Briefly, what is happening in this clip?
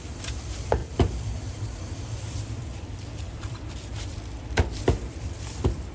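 Heavy cleaver chopping a whole roast chicken through bone onto a round white cutting board.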